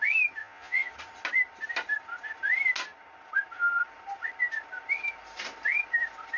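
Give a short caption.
Quick, short whistled chirps and little gliding trills throughout, over a faint steady tone, with scattered sharp clicks and taps as plastic utensils are set down on the table saw top.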